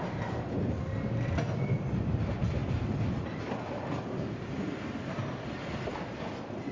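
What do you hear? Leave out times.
A freight train rolling past at a steady level, its wheels clicking over the rail joints, with short faint squeals from the wheels now and then.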